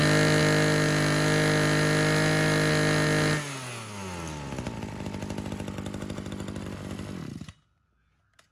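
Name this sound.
brush cutter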